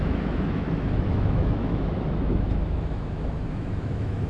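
Steady rushing noise of wind on the microphone and sea water, with a low rumble underneath.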